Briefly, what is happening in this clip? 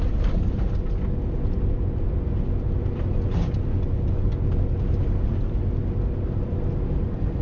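Scania R450 lorry on the move.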